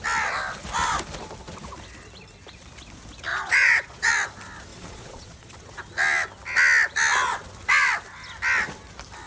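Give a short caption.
A flock of house crows cawing over and over, short calls coming in quick bunches and sometimes overlapping.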